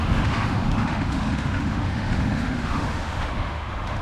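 Wind and rain buffeting the camera's microphone in a downpour: a steady rushing noise with a low rumble that slowly fades.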